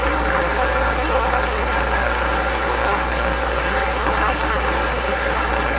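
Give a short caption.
Steady electrical hum, a stack of unchanging tones with faint hiss, on the audio of a sewer pipe inspection camera system.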